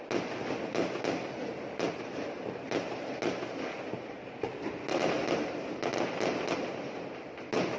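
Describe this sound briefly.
Many fireworks going off at once.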